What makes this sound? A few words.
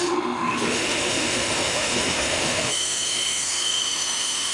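table saw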